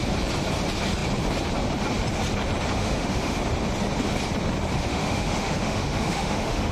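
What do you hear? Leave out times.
Passenger train running along the track, heard from a coach window: a steady loud rumble of wheels on rail with clickety-clack over the rail joints.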